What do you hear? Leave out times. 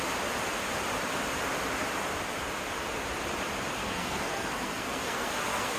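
Lake waves washing onto a freshwater beach.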